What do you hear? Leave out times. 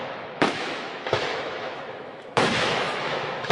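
Aerial firework shells bursting: a dozen or so sharp bangs, irregularly spaced, each fading slowly in a long echoing tail.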